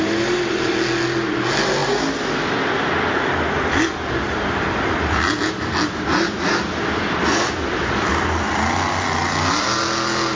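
Monster truck's supercharged big-block V8 revving hard and dropping back as it drives around the dirt floor, the revs climbing again near the end as it hits a jump. A cluster of sharp knocks comes a little past the middle.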